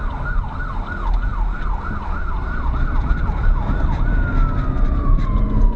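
Emergency vehicle siren in a fast repeating up-and-down yelp, about three sweeps a second. About three and a half seconds in it changes to one long slow falling wail, then cuts off suddenly near the end, over a steady low rumble.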